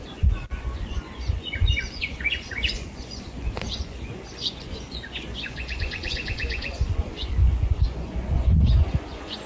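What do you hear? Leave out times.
Wild birds chirping and singing.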